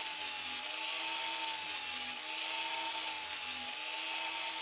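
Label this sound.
angle grinder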